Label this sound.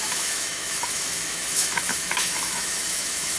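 electric motor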